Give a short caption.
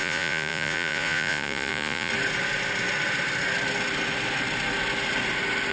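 Compact tractor's engine running steadily as it drives, heard from close on the tractor.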